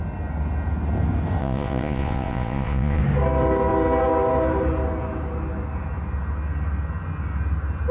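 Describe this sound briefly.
Union Pacific diesel locomotive's air horn sounding four chords as the train approaches down a street track.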